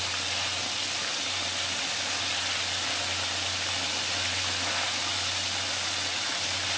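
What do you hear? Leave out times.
Coated chicken pieces deep-frying in hot oil in a wok: a steady, dense sizzle, with a low steady hum underneath.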